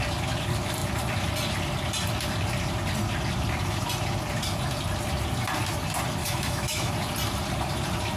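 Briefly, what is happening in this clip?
A knife carving a roast duck in a metal tray: scattered clicks and taps of the blade on bone and tray.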